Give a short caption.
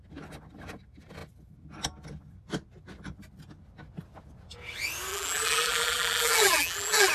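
Dremel rotary tool with a cut-off wheel cutting through a plastic droid head held in a vise.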